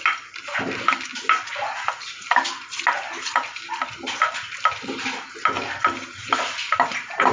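Soaked glutinous rice being poured into a metal pot of broth, with a faint hiss and repeated light clinks, roughly two a second at uneven spacing.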